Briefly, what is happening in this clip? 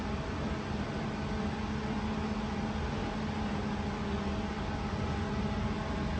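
Steady machinery drone and hum of bakery equipment running, with a few faint clicks.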